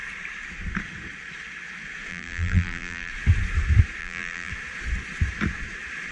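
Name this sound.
rapids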